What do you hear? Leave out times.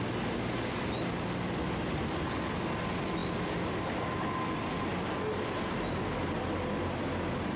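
Freight trains rolling past on adjacent tracks: an intermodal train of trailers on flatcars and a train of covered grain hoppers. Their steel wheels on the rails make a steady, loud rumble and clatter, with a few faint, brief wheel squeals.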